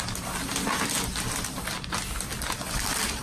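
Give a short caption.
Clear plastic wrapping around a baby bassinet's mesh fabric seat crinkling and rustling as it is handled.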